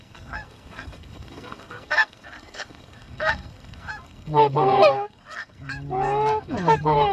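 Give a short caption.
Canada geese honking, many short honks in quick succession.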